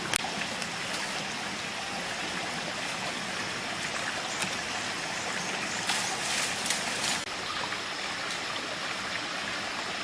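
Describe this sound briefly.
Small rocky forest stream flowing and trickling steadily, with a few faint clicks.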